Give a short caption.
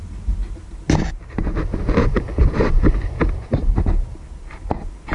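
Camera handling noise as a hand grips and repositions the camera: low rumbling and rubbing with a run of knocks and clicks.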